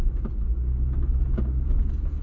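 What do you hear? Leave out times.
Jeep engine running at low speed as it crawls over a rocky off-road trail, with a deep steady rumble and the engine note rising and falling. Scattered clicks and knocks come through over it.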